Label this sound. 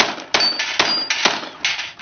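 gunfire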